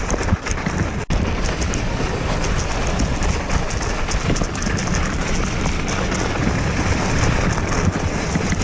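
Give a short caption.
Steady rushing noise of an e-mountain bike riding a trail of thawing snow: tyres on the wet snow, the bike's running noise and wind on the camera.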